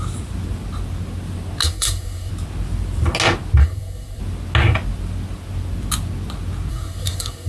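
Scattered light clicks and taps of small black plastic eyepiece parts and tiny screws being handled during assembly, with two louder clicks near the middle.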